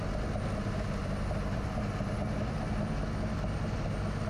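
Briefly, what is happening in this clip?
Cat D6T LGP bulldozer's diesel engine, heard from inside the cab.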